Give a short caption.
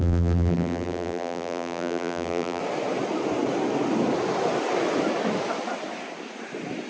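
Ocean surf breaking along a sandy beach.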